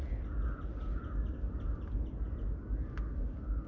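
Low, gusting wind rumble on the microphone, with birds calling in the background and a single sharp click about three seconds in.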